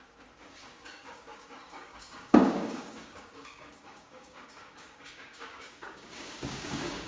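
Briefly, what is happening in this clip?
A dog searching among cardboard boxes on a tile floor: a series of short, noisy bursts of breathing and movement.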